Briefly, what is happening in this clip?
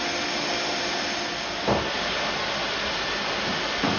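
Hand-held hot-air plastic welding gun blowing, a steady hiss, while the plastic sheets of the joint are tacked together.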